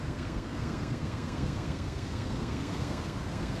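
Ocean surf breaking and washing over rocks, a steady rush of water.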